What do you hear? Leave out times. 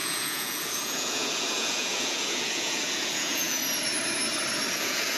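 Model jet turbine, a single B300F in a 1/5-scale RC English Electric Lightning, running on the ground as the model taxis. A steady rushing jet noise carries a high turbine whine that slowly rises and falls in pitch with the throttle.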